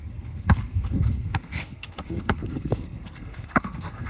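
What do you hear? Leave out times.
A basketball bouncing on the court and players' footsteps during play: irregular sharp thuds.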